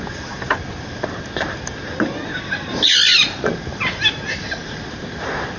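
Spotted hyena cubs nosing and mouthing a Land Rover's door, with small scattered clicks and taps against it. A loud breathy sniff comes about two and a half seconds in, followed by a few fainter ones.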